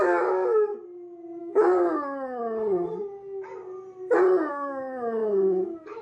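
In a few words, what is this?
dog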